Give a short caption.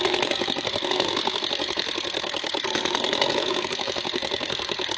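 Kirloskar single-cylinder diesel engine of a water pump set running steadily, just after an overhaul with new piston rings and a new head gasket.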